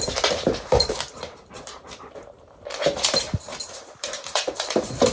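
A dog making noises in three short bursts.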